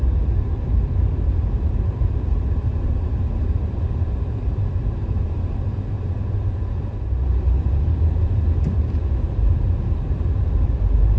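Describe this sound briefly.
Car driving through city traffic.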